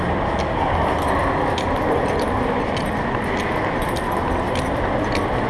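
Metal chain leash clinking and jingling in light, irregular chinks as a walking dog pulls it along, over a steady background hubbub.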